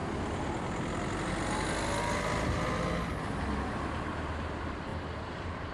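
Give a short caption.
A car driving past close by.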